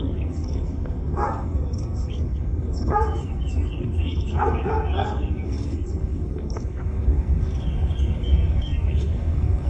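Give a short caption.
Small birds chirping and twittering throughout, over a steady low rumble.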